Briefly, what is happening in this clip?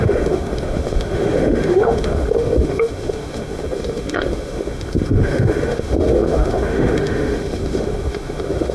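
Underwater sound heard through an action camera's waterproof housing: a muffled, bubbling low rumble with scattered sharp clicks and knocks.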